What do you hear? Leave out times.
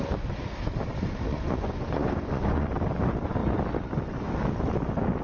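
Engine of a wheeled sugarcane grab loader running steadily as it works, with wind buffeting the microphone.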